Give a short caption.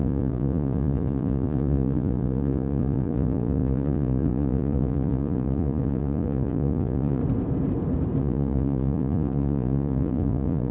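Steady drone inside a jet airliner's cabin in flight: engine and airflow noise heavy in the low end.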